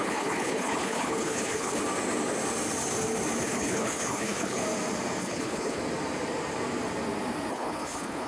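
Hamburg U-Bahn electric train rolling along the platform: steady wheel and running noise with a faint high hiss, easing slightly toward the end. Two short high clicks near the end.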